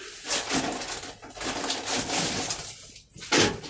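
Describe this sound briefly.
Handling noises from potting work: rustling, scraping, and a few sharp knocks of plastic plant baskets and soil being moved.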